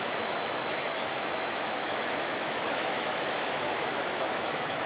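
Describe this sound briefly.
Steady din of machinery and ventilation in a machine-tool exhibition hall, with a faint, thin, steady high whine.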